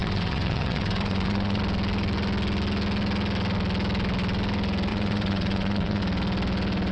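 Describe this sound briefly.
Engine of a motorized outrigger boat running steadily while the boat is underway, loud and close, with a steady rushing noise over it.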